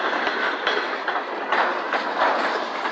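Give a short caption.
Freight cars (a tank car and covered hoppers) rolling past close by: steel wheels running on the rails with a steady clatter and repeated clicks over the rail joints.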